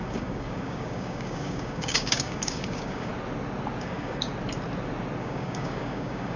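Small clicks from eating with chopsticks and a spoon, with a quick cluster of them about two seconds in and a few single ones, over a steady background hiss.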